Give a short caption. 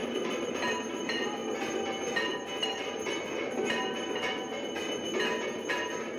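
Temple bells and metal percussion clanging continuously during aarti, a dense run of strikes with sustained metallic ringing.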